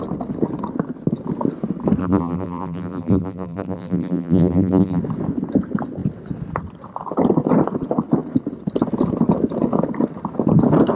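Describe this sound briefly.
Mountain bike tyres crunching over snow on a singletrack descent, with scattered clicks and knocks from the bike over bumps. The crunching comes in louder surges and eases off in between.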